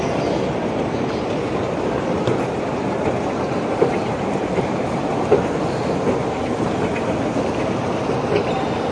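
Steady mechanical rumble of an escalator running while riding it down, with a couple of light clicks from the moving steps, over the general hum of a large terminal hall.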